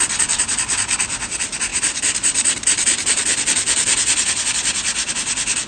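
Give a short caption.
Pencil shading on drawing paper: faint, rapid back-and-forth scratching strokes as the lead fills in dark areas.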